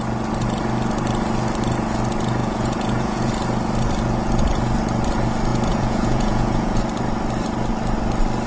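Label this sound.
music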